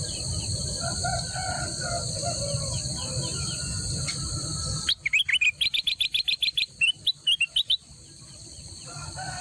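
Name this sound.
bulbul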